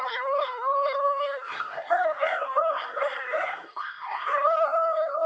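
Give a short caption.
Schnauzer howling: long drawn-out howls that slide down in pitch.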